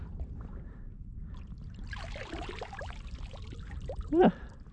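Water pouring and dripping off a shot Canada goose as it is lifted from the water by the neck, strongest for about a second and a half a couple of seconds in. A brief loud pitched sound stands out just after four seconds.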